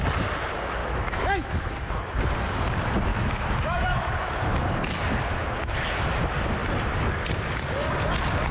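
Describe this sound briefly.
Ice hockey play heard from a helmet-mounted camera: skate blades scraping the ice and sticks knocking against the puck, ice and other sticks, over a steady loud rumble of air and movement on the microphone.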